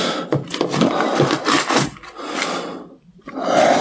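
Rustling and a few light clicks from cardboard medicine boxes and tablet blister packs being handled, with a short quiet pause about three seconds in.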